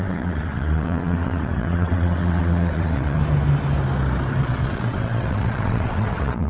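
Steady low rumble of a motor vehicle engine running nearby, over a hiss of outdoor traffic noise. The higher hiss drops off abruptly near the end.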